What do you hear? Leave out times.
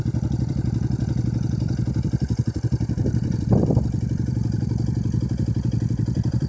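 125 cc single-cylinder motorcycle engine running, loud and close, with a rapid, even pulse.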